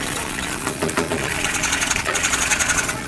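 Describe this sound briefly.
A hacksaw blade cutting through a plastic CPVC pipe with back-and-forth strokes.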